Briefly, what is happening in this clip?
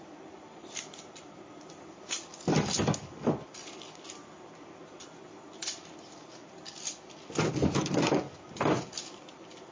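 Bangles clinking and jangling as the wearer moves her arms, in two bunches of sharp clicks.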